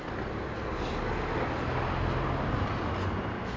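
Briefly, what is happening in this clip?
Street traffic noise: a steady low hum of passing motor vehicles.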